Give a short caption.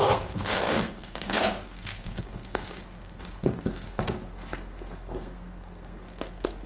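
A cardboard parcel box being torn open by hand: the tape and flaps rip in two bouts of noisy tearing.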